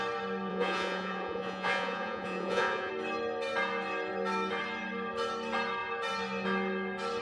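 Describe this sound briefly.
Church bells of St. Tryphon Cathedral's twin towers ringing a continuous peal.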